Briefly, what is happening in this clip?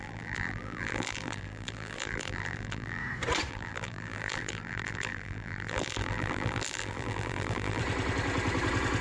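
A run of sharp clicks and knocks.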